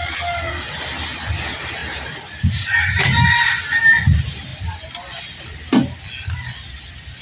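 A bird gives two drawn-out calls, one at the start and a second about three seconds in, with a sharp knock about six seconds in and a low rumble underneath.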